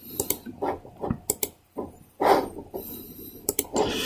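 Scattered short clicks of a computer mouse and keyboard being worked: a few in the first second and a half, and two more close together near the end.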